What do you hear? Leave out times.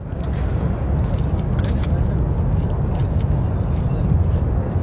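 Outdoor background of voices over a steady low rumble.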